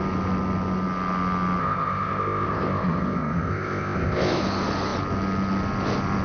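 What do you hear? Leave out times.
RC airplane's motor and propeller running steadily in flight, picked up by a camera mounted on the plane.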